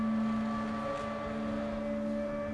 Soundscapes > Indoors
Space Drone Reverbereting - Biennale Exhibition Venice 2025
The sound of a violin transformed into a reverbereting drone Sound recorded while visiting Biennale Exhibition in Venice in 2025 Audio Recorder: Zoom H1essential
reverb, museum, exhibition